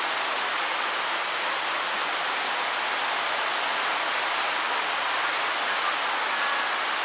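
Heavy monsoon rain pouring down, a steady, even hiss that does not let up.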